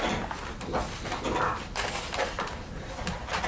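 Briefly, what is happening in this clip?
Irregular light clicks and rustles of a plastic cycling helmet and sports sunglasses being handled and adjusted on the head.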